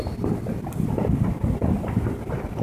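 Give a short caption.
Fireworks.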